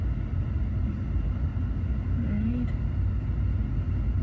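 Steady low rumble and hiss of background room noise, with a brief short hum of a voice about two and a half seconds in.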